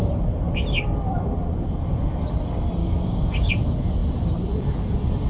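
A bird repeating a short, high double-note call three times, about every two and a half seconds, over a steady low rumble.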